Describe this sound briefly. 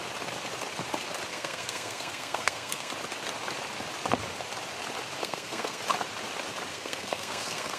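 Steady rain falling on dense broad-leaved vegetation, an even hiss dotted with sharp drop ticks, a few of them louder.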